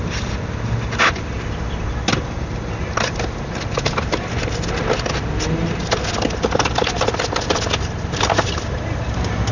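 Scissors snipping through a cardboard template in short, irregular cuts. A few single clicks and taps come first, then a quick run of snips in the later part.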